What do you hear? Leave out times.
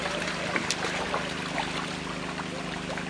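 Shallow muddy water sloshing and splashing as a mosquito-net seine loaded with catfish is dragged through it by men wading in rubber boots, with many small splashes and ticks. A steady low motor hum runs underneath.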